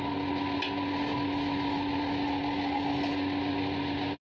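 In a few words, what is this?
wood lathe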